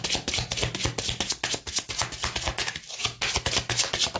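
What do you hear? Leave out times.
A deck of oracle cards being shuffled by hand.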